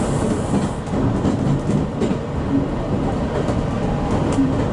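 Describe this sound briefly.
GO Transit commuter train in motion, heard from inside the coach: a steady rumble of wheels on the track with scattered clicks over the rail joints.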